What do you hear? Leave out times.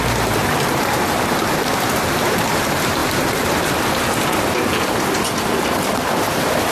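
Steady rain falling on outdoor surfaces, with scattered individual drop hits.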